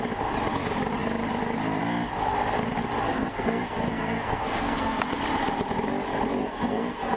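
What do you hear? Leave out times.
KTM dirt bike engine ridden off-road, revving up and down continuously as the throttle is opened and shut over rough trail.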